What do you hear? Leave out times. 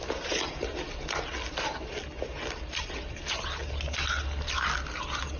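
Close-up crunching and scraping of a frosty block of pink-coloured freezer ice as it is bitten, chewed and scraped with the tongue: a run of small crackles.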